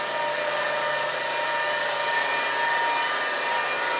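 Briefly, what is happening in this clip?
Kintetsu limited express electric train running along the platform.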